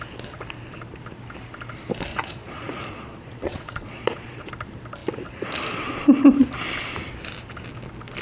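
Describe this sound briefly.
A seven-month-old baby gumming and sucking on a piece of watermelon, making irregular short mouth clicks.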